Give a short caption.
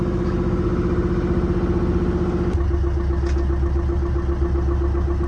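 Small sailing yacht's auxiliary engine running steadily under way, a droning hum that changes character abruptly a few times at edits.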